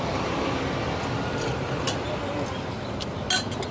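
Steady outdoor street background noise, with a few sharp metallic clinks near the end: a spoon knocking against a steel bowl at a sandwich stall.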